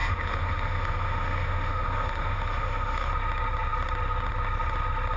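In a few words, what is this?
engine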